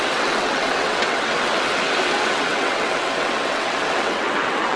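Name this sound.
jet engine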